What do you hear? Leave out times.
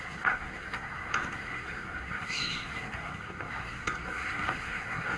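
Plastic spatula stirring chicken and broccoli in a thick cream sauce in an electric pot: soft irregular scrapes, squelches and small clicks.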